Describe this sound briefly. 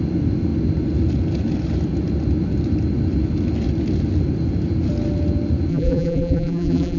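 Steady low rumble inside a jet airliner's cabin as the plane taxis on the ground.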